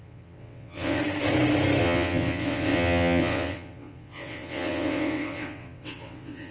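Industrial sewing machine stitching a seam in two runs: a loud burst of about three seconds starting about half a second in, then after a brief stop a shorter, softer run. A few light clicks follow near the end.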